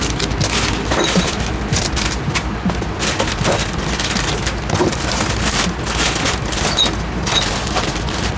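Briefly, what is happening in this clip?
Plastic snack packaging crinkling and rustling as items are moved around by hand in plastic storage bins.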